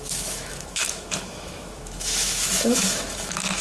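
Coarse orchid potting mix of bark chips and moss being scooped by hand and filled into a small plastic pot: dry rustling and crackling, with a couple of sharp clicks about a second in and a denser rustle in the second half.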